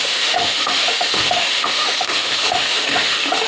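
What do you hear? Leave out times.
Wooden spoon stirring and tossing macaroni pasta with grated paneer in a non-stick kadai over the heat, with a steady sizzle of frying and irregular scrapes and light knocks of the spoon against the pan.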